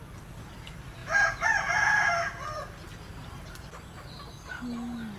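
A rooster crowing once, starting about a second in and lasting under two seconds, followed near the end by a faint, short, low falling call.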